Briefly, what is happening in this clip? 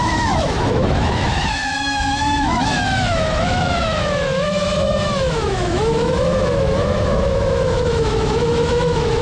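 FPV quadcopter's motors and propellers whining.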